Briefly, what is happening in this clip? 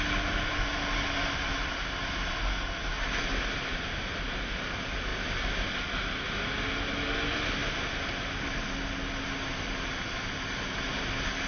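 Snowmobile engine and track running at a steady cruising speed, with wind buffeting the microphone.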